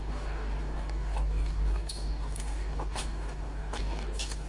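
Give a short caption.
Close-up eating sounds: a person biting and chewing large soft steamed buns dipped in chili sauce, with frequent wet smacking clicks of the mouth, over a steady low hum.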